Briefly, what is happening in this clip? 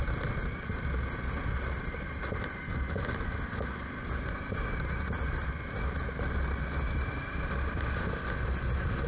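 Motorcycle engine running steadily while riding, heard from a camera on the bike, with wind buffeting the microphone and a low road rumble.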